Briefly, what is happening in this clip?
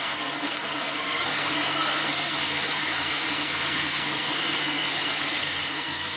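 Band sawmill running, its motor and band blade giving a steady whir.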